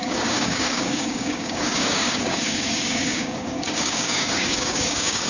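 Rubbing and scraping on a cardboard carton as it is handled, in several swells of about a second each.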